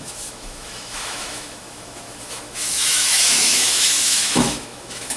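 A large sheet of chart paper rustling for about two seconds as it is flipped over on a whiteboard, starting about three seconds in, with a single sharp knock near the end.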